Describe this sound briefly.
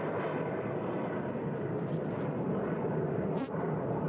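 Ship-launched Tomahawk cruise missile firing.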